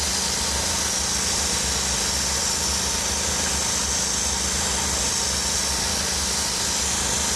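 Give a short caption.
DOFF steam cleaner jetting superheated steam from its hand lance onto brickwork: a steady loud hiss over the continuous drone of the machine's engine.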